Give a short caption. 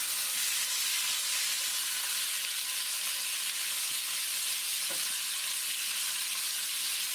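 Masala-marinated chicken sizzling in hot coconut oil in a nonstick pot as it is stirred with a wooden spatula: a steady frying hiss with a few light knocks of the spatula.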